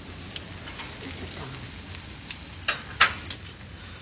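Beef and sausages sizzling on a charcoal grill, a steady hiss. A few sharp clicks from metal tongs handling the meat break through it, the loudest two close together about two and a half seconds in.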